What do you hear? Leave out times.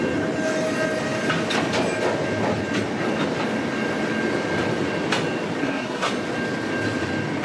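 Container freight wagons rolling past, with a steady rumble and scattered wheel clicks over the rail joints. The rolling eases a little as the last wagons go by. A steady high ringing tone runs underneath, from the level crossing's warning bell.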